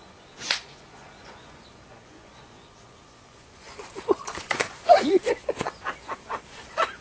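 A man laughing in short rapid bursts from about three and a half seconds in, after a single sharp click about half a second in.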